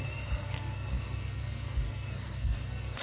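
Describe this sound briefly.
Kitchen dishes clinking and knocking on the counter as a glass mixing bowl is handled.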